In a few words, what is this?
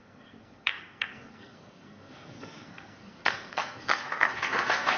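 applause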